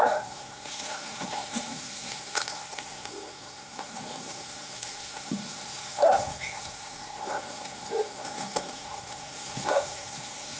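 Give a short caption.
A dog giving short yips, singly and in quick pairs, scattered through.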